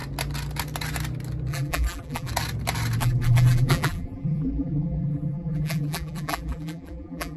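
Rubik's Clock being speedsolved: rapid plastic clicks of its dials turning and pins being pushed, ending in a sharp knock about three and a half seconds in. Clicking thins out, then starts again quickly near the end.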